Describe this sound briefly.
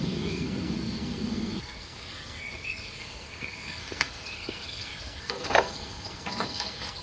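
Outdoor ambience: a low rumble of wind on the microphone with small birds chirping.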